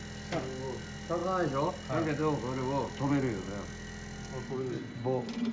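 Experimental water-stirring device running, its tank of water full of small plastic pieces churning with a mechanical clatter over a steady low hum; the hum drops away near the end.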